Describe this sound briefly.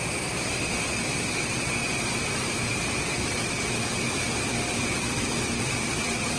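GEORDING GD-115TS plastic recycling and pelletizing line running: a steady machine drone with a constant low hum and a high whine from its motors.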